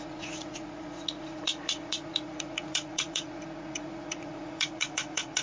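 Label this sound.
hammer tapping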